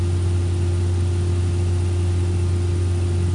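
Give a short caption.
A steady deep hum under an even faint hiss, with a fainter, thinner higher tone above it; nothing else sounds and the blade makes no audible noise.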